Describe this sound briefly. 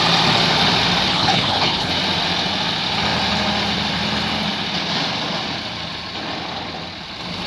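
Massey Ferguson tractor's diesel engine running under heavy load as it pulls a loaded trolley.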